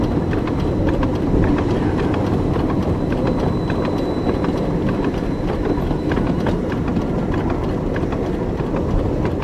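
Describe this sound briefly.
Miniature ride-on railway train running on its track: a steady rumble with constant rapid clicking and knocking from the wheels and running gear.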